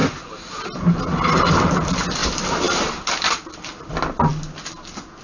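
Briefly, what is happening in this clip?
Rustling and tapping of trading cards and plastic card sleeves being handled.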